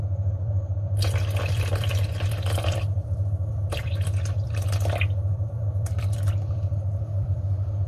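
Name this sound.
pouring water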